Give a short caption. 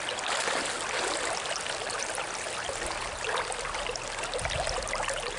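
Steady rushing and rippling of a river's current.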